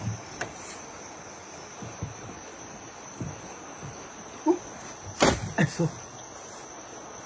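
Cut sugarcane stalks knocking against each other and against a wooden boat as they are gathered and lifted out, in scattered knocks, the loudest about five seconds in. Insects chirr steadily in the background with a constant high whine.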